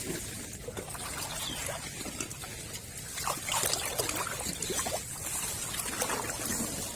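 Water trickling and dribbling steadily, with scattered small splashes and drips.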